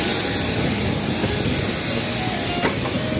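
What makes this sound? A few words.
airport apron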